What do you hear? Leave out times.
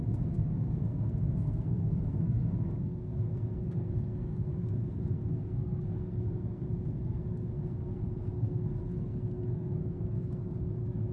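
Cabin noise of an Airbus A330-300 on final approach and landing, heard inside the cabin: a steady low rumble of engines and airflow.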